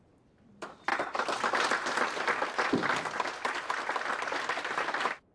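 Audience applauding: the clapping starts about half a second in, swells quickly to a dense, loud patter and cuts off suddenly shortly before the end.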